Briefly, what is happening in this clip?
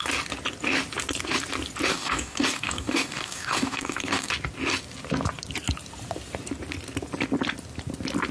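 Close-miked chewing of a sugar-coated gummy jelly candy slice: dense, irregular wet crunching and clicking as the sugar crust and jelly are bitten and chewed.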